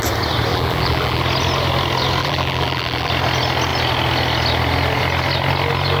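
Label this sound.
engine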